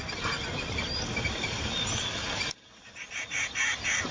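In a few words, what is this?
outdoor ambience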